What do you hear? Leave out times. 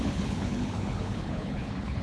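Cars driving through a city intersection, engine and tyre noise over a steady low rumble.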